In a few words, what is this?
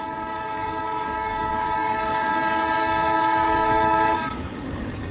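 train horn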